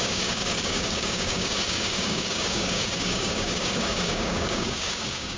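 Heavy rain and wet-road noise of a car driving through a downpour, heard from inside the car: a steady rushing hiss of rain and tyres on the flooded road that gets quieter about four and a half seconds in.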